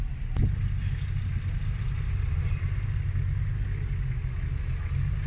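An off-road 4x4's engine running steadily at low revs, a deep drone, with a single sharp click about half a second in.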